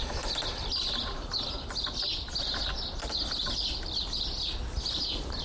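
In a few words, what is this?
bird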